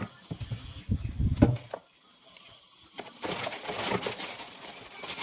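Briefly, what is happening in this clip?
Clear plastic bag crinkling and rustling as a new water-filter cartridge is pulled out of it, in irregular bursts.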